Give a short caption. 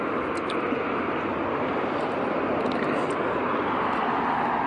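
Road traffic.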